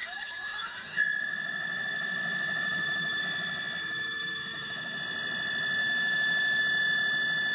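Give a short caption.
Brushless gearless direct-drive hub motor of an 18-inch 1000W e-bike/scooter kit spinning up under throttle with no load.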